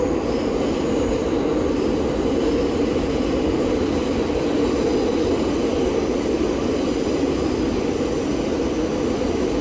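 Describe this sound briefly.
New York City Subway 7 train running through the tunnel, heard from inside the car: a loud, steady rumble of wheels on rail.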